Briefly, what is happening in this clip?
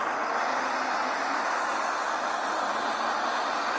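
Handheld gas torch burning with a steady hiss as its flame heats body lead on a car door bottom, keeping the lead soft for paddling.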